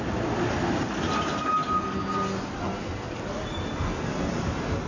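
Street traffic with a large vehicle's engine running close by and steady road noise, with a brief high steady tone about a second in.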